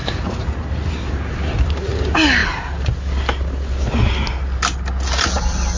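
Keys jangling and sharp clicks at the ignition of an old, well-used chore Jeep, with a creak falling in pitch about two and a half seconds in; near the end a steady rushing noise sets in as the start attempt begins.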